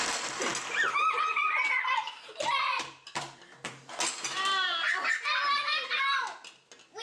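A brief rush of noise and clatter as a tower of toy building blocks is knocked over by the game's boomer, then children shouting and giggling.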